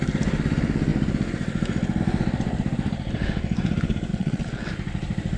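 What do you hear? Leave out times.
Small vehicle engine running steadily as it is ridden, a rapid even pulsing.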